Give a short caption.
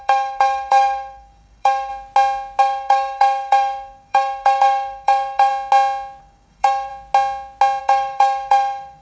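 Roland TR-808 drum machine cowbell.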